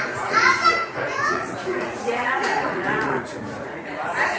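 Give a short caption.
Chatter of several people, children's voices among them, talking and calling out in a large indoor hall, with no clear words.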